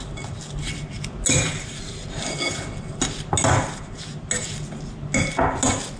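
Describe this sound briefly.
A utensil knocking and clinking against a bowl in a dozen or so separate sharp knocks, as glutinous rice flour dough coloured with pandan extract is mixed.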